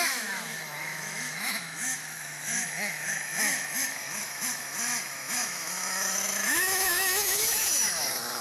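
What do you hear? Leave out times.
Nitro RC monster truck's small glow-fuel two-stroke engine, revving up and down again and again as the truck is driven, settling to a steady idle between bursts.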